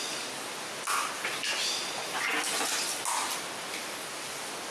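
Water sloshing and splashing in a plastic basin as a baby monkey paddles through it: about five short splashes over a couple of seconds.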